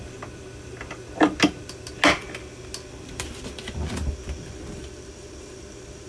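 A quarter-inch phone plug being pushed into the disc recorder's input jack: two light clicks, then one sharp metallic click about two seconds in as it seats, followed by a few softer ticks.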